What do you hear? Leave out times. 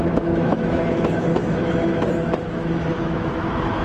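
Steam locomotive dressed as Thomas the Tank Engine running close past with its string of coaches: a loud passing-train rumble with wheels clattering over the rail joints.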